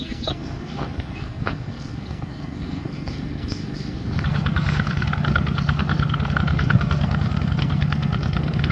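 An engine starts running steadily with a rapid, even beat about halfway through, and keeps going. Before that there are only a few faint bird chirps and clicks.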